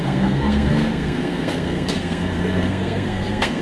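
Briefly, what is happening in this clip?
Steady indoor store hum with a faint constant high tone.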